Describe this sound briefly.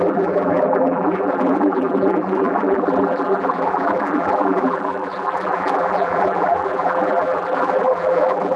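Saab JAS 39 Gripen fighter jet flying overhead during an aerobatic display.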